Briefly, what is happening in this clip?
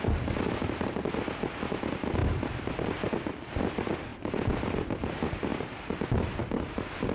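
Fireworks display: a sharp bang.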